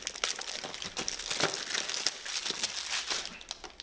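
Cellophane shrink-wrap being peeled and pulled off a cologne box by hand: a continuous run of crinkling and crackling that eases off slightly near the end.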